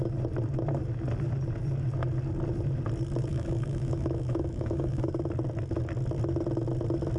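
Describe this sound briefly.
Mountain bike ride heard from a camera on the front fork.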